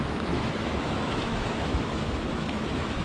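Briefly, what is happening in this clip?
Wind rushing over the microphone and the wash of the sea at the shore, a steady noise with a faint low hum underneath.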